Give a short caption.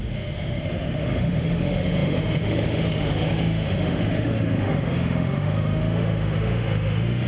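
Ural sidecar motorcycle's air-cooled flat-twin engine idling steadily close by.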